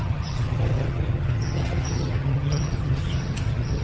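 A small bird chirping, about seven short high chirps spaced unevenly, over a steady low rumble.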